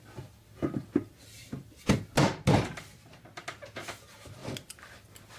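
An old Ford hubcap, metal, being set and pressed down onto the top of a round oak-slat birdhouse: a series of light knocks and thunks, the loudest two close together about two seconds in.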